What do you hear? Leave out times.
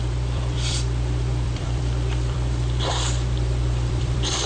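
A person slurping Buldak spicy stir-fried ramen noodles off chopsticks: one soft slurp.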